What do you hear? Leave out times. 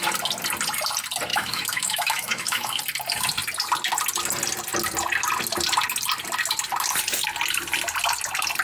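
Water sloshing and trickling inside an asbestos-cement water tank as it is cleaned, with a few brief deeper swishes as the water is stirred.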